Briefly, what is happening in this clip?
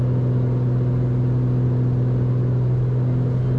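Twin engines and propellers of a Beechcraft B60 Duke, two turbocharged six-cylinder Lycoming piston engines, droning steadily in flight.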